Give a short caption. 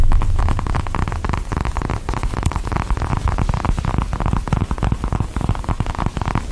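Long fingernails tapping and scratching on a small round object held close to the microphone.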